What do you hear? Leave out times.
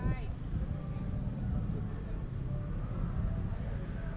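Street ambience: a steady low rumble of road traffic and vehicle engines, with people talking in the background.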